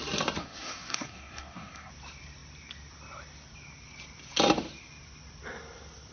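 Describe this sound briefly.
Knocks and clatters of a patio sling lounge chair as a person climbs into it and settles.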